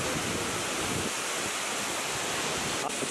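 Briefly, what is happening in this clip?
A waterfall dropping about 15 metres into its pool: a steady, even rush of falling water.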